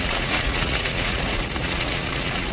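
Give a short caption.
Heavy rain falling on a moving car, a steady dense hiss, with the low rumble of the car and its tyres on the wet road underneath.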